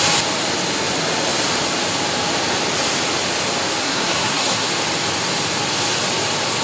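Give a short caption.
Steady hiss and rumble of background noise, with no distinct impacts.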